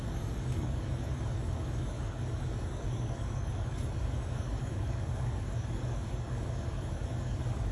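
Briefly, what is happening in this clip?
Road and engine noise inside a moving car's cabin.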